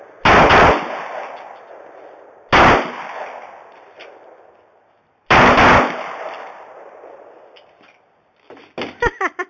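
Gunshots in three groups: two close together, then one, then two more. Each group is followed by a long fading echo. Near the end there is a quick run of softer clicks.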